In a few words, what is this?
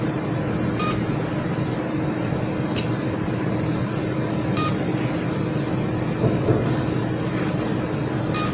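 HIFU machine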